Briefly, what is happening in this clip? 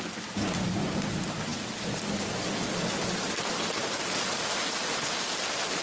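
Thunderstorm.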